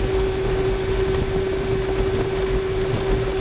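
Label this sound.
ducted fan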